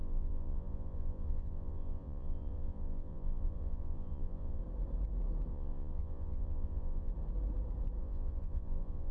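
Car driving at highway speed, heard from inside the cabin: a steady, heavy low rumble of road and engine noise with a faint steady whine on top.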